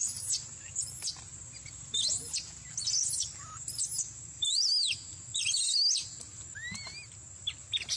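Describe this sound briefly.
Baby macaque crying: many short, high-pitched squeals and chirps in quick succession, several of them rising in pitch.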